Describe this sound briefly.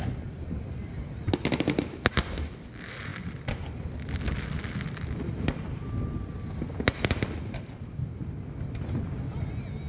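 Fireworks going off.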